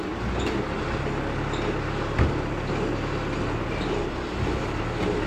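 Steady low mechanical hum from a running machine, with one sharp knock about two seconds in.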